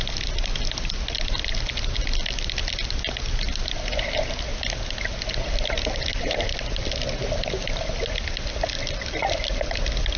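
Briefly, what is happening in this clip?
Underwater sound of a shallow coral reef picked up by a submerged camera: a steady muffled water wash dotted with many fine crackling clicks, and a few sharper clicks now and then.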